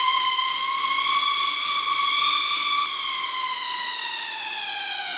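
A Specialized Rockhopper's wheels spinning fast on roller-trainer drums, making a loud, high, steady whine that sounds like a fighter jet. Its pitch climbs a little, then falls away from about halfway as the wheels slow, and it dies out just before the end.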